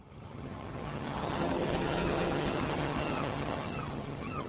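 Ocean surf: a wave swells and breaks, at its loudest about one and a half seconds in, then slowly washes out. Birds call over it in short arched cries, several in quick succession near the end.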